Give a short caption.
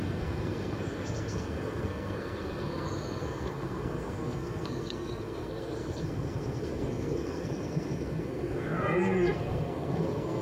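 Red deer stag roaring in the rut, heard from about 850 m away through a parabolic microphone.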